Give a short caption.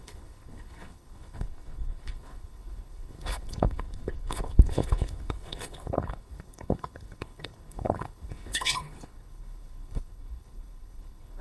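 A person drinking straight from a glass bottle.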